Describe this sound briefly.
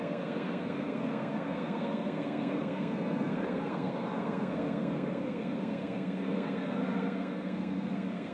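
Steady, loud machinery drone with a low hum that holds without a break.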